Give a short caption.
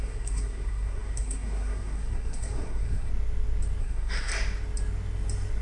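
Computer mouse clicking: about a dozen light, sharp clicks at irregular intervals over a steady low hum.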